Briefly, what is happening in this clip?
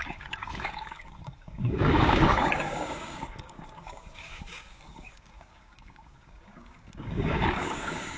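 Scuba diver's breathing heard underwater.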